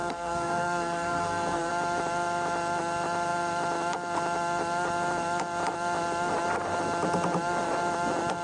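Air compressor motor running with a steady hum. Near the end a different, lower buzz takes over for about a second.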